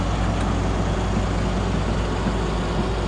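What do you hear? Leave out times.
Heavy diesel earthmoving machinery running steadily.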